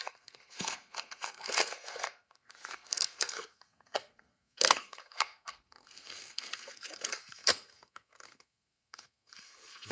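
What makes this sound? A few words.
ammunition box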